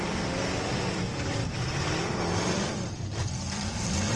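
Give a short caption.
Demolition derby car's V8 engine revving up and down over and over, heard from inside the car.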